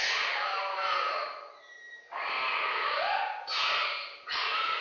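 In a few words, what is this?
animal calls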